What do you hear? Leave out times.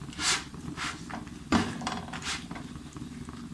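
Gas burner running with a steady low, rough rumble under a paratha frying in a nonstick pan. A few brief scraping strokes come as a silicone spatula presses and pushes the paratha.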